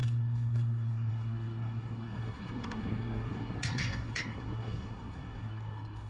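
Small steel seat-base bolts clinking against each other and against the metal seat frame as they are unscrewed by hand, with a quick cluster of clinks about four seconds in. A steady low hum runs underneath throughout.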